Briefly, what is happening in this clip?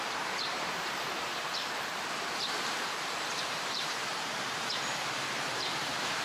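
Steady city traffic noise from a busy multi-lane road alongside.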